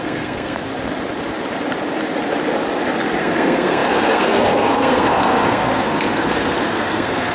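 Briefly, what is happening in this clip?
Street traffic: vehicles passing one after another, each swelling and fading away.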